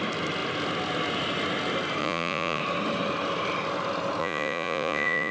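Engine sound of 1:16 RC model construction machines running steadily over the hall's background noise. From about four seconds in, a reversing beeper sounds in evenly spaced beeps, a little more than one a second.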